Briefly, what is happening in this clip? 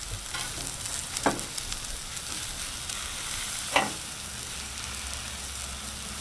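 Mushrooms, onion and zucchini sizzling steadily in butter on a Blackstone 22-inch steel griddle, with a few sharp knife strikes on the griddle top as the mushrooms are sliced.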